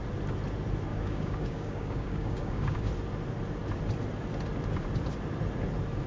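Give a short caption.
Steady engine and road noise inside a moving car's cabin, a low, even rumble.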